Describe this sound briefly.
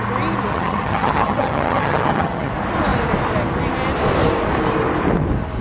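A woman speaking over steady road-traffic noise.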